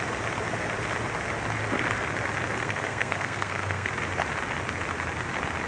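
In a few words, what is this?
rain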